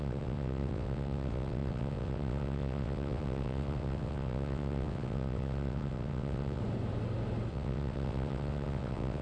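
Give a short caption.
Harley-Davidson Softail Slim's V-twin engine running at a steady cruising speed, with wind and road noise.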